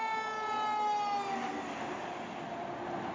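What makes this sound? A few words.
fire truck siren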